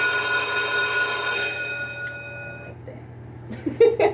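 A single bell-like chime rings and fades away, its several tones dying out one after another over about three seconds. Near the end a woman gives a few short chuckles.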